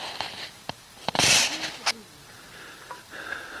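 A short, loud breath from the person filming, among a few small clicks of handheld camera noise.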